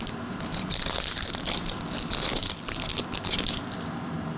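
Shiny foil wrapper of a trading-card pack crinkling and tearing as it is opened by hand, the crackling stopping a little under four seconds in.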